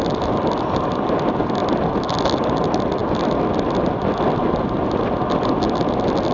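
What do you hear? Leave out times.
Steady, loud wind rushing over an action camera's microphone on a road bike coasting downhill at about 40–55 km/h.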